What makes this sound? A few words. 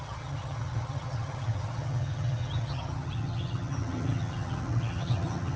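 engine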